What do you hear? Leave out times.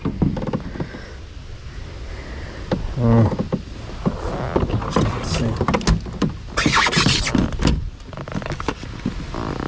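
Handling noise in a plastic fishing kayak as a landed largemouth bass is moved onto a measuring board: a run of knocks, clicks and scrapes.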